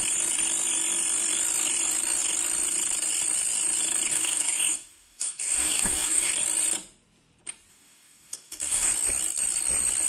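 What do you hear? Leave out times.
Homemade mini rotary tool, a small DC motor spinning a thin toothed cutting disc, grinding through a strip of wood with a high whine. It cuts in four runs.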